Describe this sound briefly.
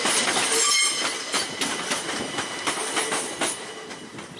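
SNCB AM08 (Siemens Desiro ML) electric multiple unit passing close by.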